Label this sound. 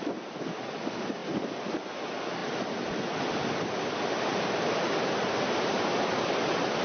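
river rapids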